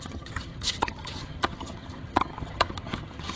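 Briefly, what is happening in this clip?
One-wall handball rally: a small rubber ball slapping off gloved hands and the concrete wall, mixed with quick sneaker steps and scuffs on the court. The hits and steps come as a string of sharp, irregular clicks over a low, steady rumble.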